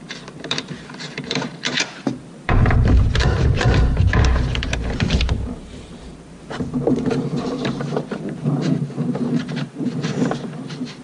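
Short clicks and rattles of hands working at a plastic radiator fan shroud and the wiring connector beside it. About two seconds in, a low rumble of handling noise runs for a few seconds.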